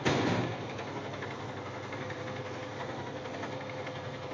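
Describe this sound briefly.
Automatic round-bottle labeling machine running: a steady hum from its motors and slat conveyor.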